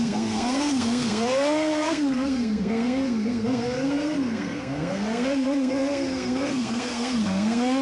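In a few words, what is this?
motorcycle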